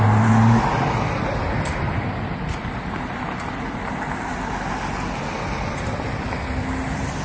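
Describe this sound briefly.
Street traffic with a steady low engine rumble whose pitch rises and falls.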